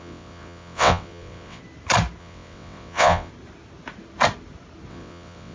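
Fingertips poking into thick, chewy chocolate slime, each poke giving a sharp pop; five loud pops about a second apart, with a faint one or two between.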